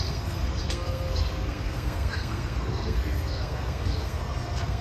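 A bird calling over and over with short high chirps, roughly two a second, over a steady low outdoor rumble.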